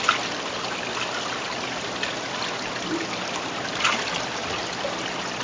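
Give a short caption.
Water running and splashing steadily into live seafood tanks, with a constant trickling rush. A few short knocks and clatters break through.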